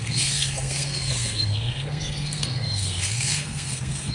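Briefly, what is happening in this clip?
Small birds chirping: short high calls that drop in pitch, repeated irregularly, over a steady low hum that wavers up and down in pitch.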